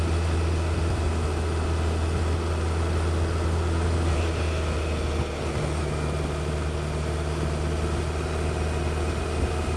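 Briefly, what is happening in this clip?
BMW K1100LT motorcycle's inline-four engine running steadily while riding.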